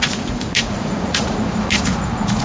Part of my late morning walk on August 31 with my long fiberglass NFB white cane, 3 block lengths of walking around the block. It starts on a broken sidewalk mostly covered by grass, so my cane is quiet. Then I hit normal sidewalk a bit before I turn on the first of 2 brick streets. At about 03:00 you start to hear some traffic on the busier of the 2 brick streets. They're not yellow brick roads, but Atchison Kansas is known for them. Birds, crickets, daytime cicadas and my cane hitting different things like sidewalk, leaves near the edge of the sidewalk, a big square trash can, and at 04:39, the top of a low brick wall which at 04:52 I sit down on for a minute. Some sort of heavy machinery can be heard in the far distance. I get back up and continue walking. I clip the recording just before I hit a rough spot that rattles my mic. Just before that a dog is barking in the distance.
Atchison, atmosphere, barking, birds, blind, breathing, brick-road, brick-street, brick-wall, cicadas, city, crickets, dog, fiberglass, field-recording, footsteps, Kansas, leaves, light-wind, neighborhood, shoes, small-town, soundscape, summer, tennis-shoes, traffic, visually-impaired, walk, walking, white-cane